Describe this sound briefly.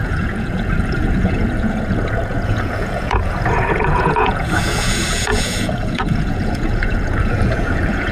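Scuba breathing underwater through a regulator, heard from inside a camera housing: a steady bubbling rumble of exhaled air.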